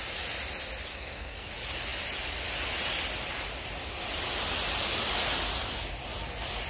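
Water spraying in a fine mist from a garden hose over plants and dry soil, a steady hiss that grows a little louder past the middle.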